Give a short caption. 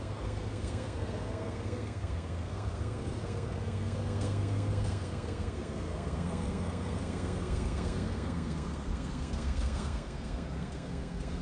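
Cummins ISM diesel engine of a 2000 Neoplan AN440A transit bus, heard from inside the cabin, pulling the bus along.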